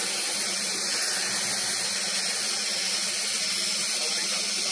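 Dental suction tip drawing air from the patient's open mouth: a steady high hiss.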